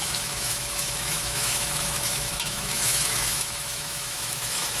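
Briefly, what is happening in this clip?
Spaghetti in tomato sauce sizzling in a hot nonstick wok as it is stir-fried with wooden chopsticks, with scattered clicks and a knock of the chopsticks and pan.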